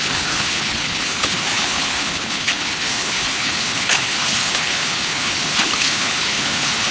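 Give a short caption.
Water rushing and trickling through a breach in a beaver dam as it is cleared, a steady hiss with occasional sharp clicks.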